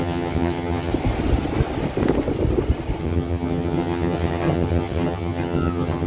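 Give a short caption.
Strong, gusty wind buffeting the microphone, with the wash of breaking surf beneath it.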